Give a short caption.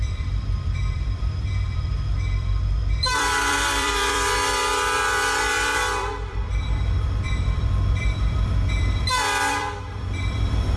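Nathan P5 five-chime air horn on a Norfolk Southern SD40-2 blowing long, long, short, long.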